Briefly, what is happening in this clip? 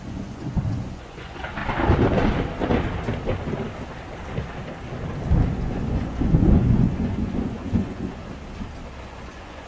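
Heavy rain falling steadily, with thunder rumbling again and again.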